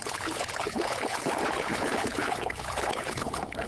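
Muddy, soapy water sloshing and splashing in a plastic basin as a hand scrubs a toy under the surface: a steady, irregular churning with crackling foam.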